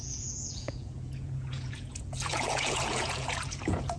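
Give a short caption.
Kayak paddle strokes in calm flood water: splashing and dripping.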